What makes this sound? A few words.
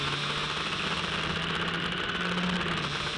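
racing car engine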